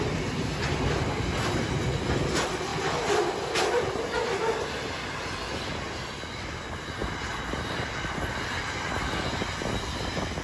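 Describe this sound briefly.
Freight train wagons rolling past: a steady rumble of steel wheels on rail.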